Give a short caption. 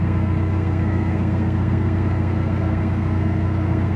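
Narrowboat's inboard diesel engine running steadily at cruising speed, a constant low drone.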